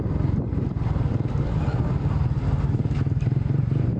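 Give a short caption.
Motorcycle engine running steadily while riding at a moderate, even pace, heard from the bike itself.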